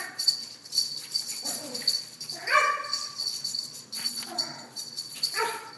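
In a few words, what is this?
puppy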